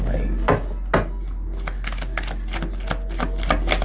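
A tarot deck being picked up and shuffled by hand. Two sharp knocks come about a second in, then a run of quick small clicks from the cards being shuffled, getting busier near the end.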